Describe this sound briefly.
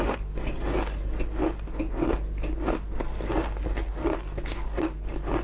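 Matcha shaved ice being crunched and chewed close to the mouth, many small crisp crunches in quick, continuous succession.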